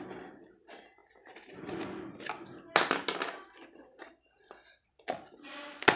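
A blade slitting the packing tape on a cardboard shipping box, then hands prying the cardboard flaps open: scraping rustles broken by several sharp clicks.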